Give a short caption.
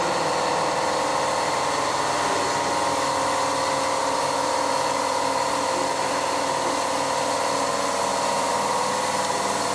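Spray booth air-handling fans running with a steady, loud drone and a hum of several held tones.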